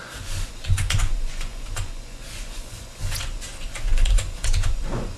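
Typing on a computer keyboard: irregular key clicks in short runs, with dull low knocks from the keys striking against the desk.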